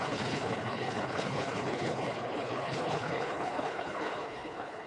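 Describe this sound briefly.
A Japanese level-crossing bell dings at a steady pace while a JR 281-series Haruka limited express electric train runs over the crossing.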